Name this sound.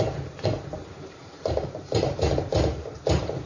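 spatula stirring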